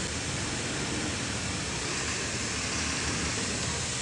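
Truck engine running steadily with a low hum, with road and wind noise, heard from inside the cab.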